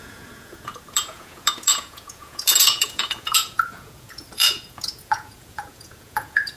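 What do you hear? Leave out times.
Small glassware and a bottle clinking and tapping against each other and the counter while liquid is poured.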